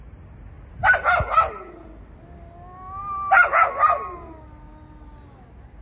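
Dogs barking in two quick bursts of about three barks each, about half a second in and again midway. Under the second burst a long drawn-out cry rises and then falls away.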